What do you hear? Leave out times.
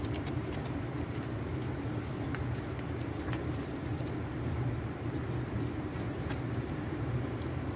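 Sheets of gift-wrap paper being handled and folded, giving faint scattered crinkles over a steady low background hum.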